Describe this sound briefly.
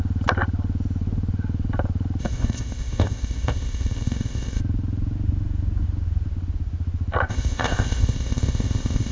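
Motorcycle engine running at low revs along a bumpy dirt trail, with several sharp knocks and clatters from the ride.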